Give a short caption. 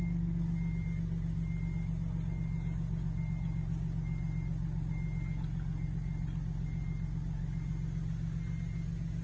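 Heavy diesel earthmoving machine running, with a backup alarm beeping in a steady run, the warning that a machine is reversing.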